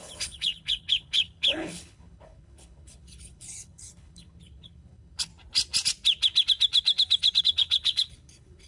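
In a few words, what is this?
bulbul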